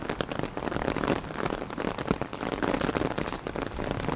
slowly walking through the doors of city walls; umbrella, drops, rain; heavy wavy and windy situation